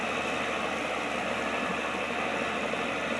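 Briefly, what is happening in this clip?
1990 Caterpillar D7H Series II crawler dozer's diesel engine running as the machine travels and turns, with the clatter of its steel tracks.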